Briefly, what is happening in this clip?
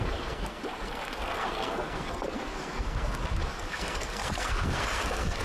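Wind buffeting the microphone over small waves washing against the rocks.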